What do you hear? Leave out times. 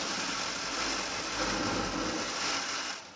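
Rotating polyethylene brushes of a Christ rollover car wash scrubbing over the car amid spraying water, heard from inside the car as a rushing, swishing wash.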